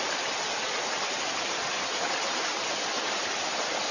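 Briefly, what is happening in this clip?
Water running down an indoor artificial waterfall column into its pool: a steady, even rush of falling water with no breaks.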